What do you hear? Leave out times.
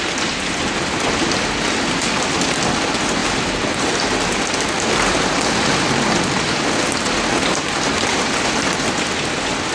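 Steady rain falling: a dense, even hiss scattered with sharp drop ticks.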